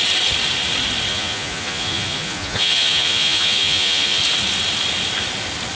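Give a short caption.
PM Research model steam engine on a slow run, its steam exhaust hissing in regular puffs.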